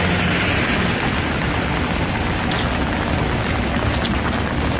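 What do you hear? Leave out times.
Heavy rain falling steadily.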